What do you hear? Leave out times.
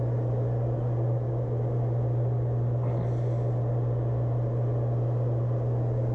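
Broan bathroom exhaust fan running on its newly installed replacement motor, pulling air with a steady low hum.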